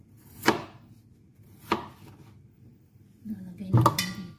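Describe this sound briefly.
Kitchen knife slicing peeled raw potatoes into rounds on a plastic cutting board.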